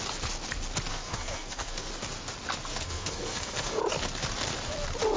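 Serval kittens giving three short calls while feeding on prey, over a steady crackle of rustling dry grass and chewing.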